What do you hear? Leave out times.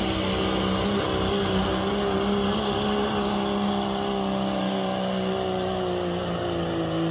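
Pro stock diesel Dodge Ram pickup running flat out while pulling a weight-transfer sled. Its engine note falls steadily as the load builds.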